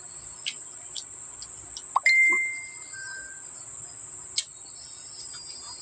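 Insects chirring steadily at a high pitch, with scattered small clicks of eating by hand and mouth. A little over two seconds in comes a clear whistle-like tone lasting under a second, followed by a fainter, lower one.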